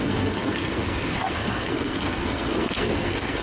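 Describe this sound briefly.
A litter of Beauceron puppies suckling from their standing mother: scattered small smacking clicks and rustling, with a couple of faint squeaks.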